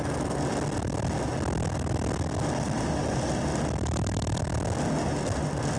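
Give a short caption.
2017 Camaro SS 1LE's 6.2-litre V8 heard from inside the cabin, pulling in fourth gear with its pitch rising.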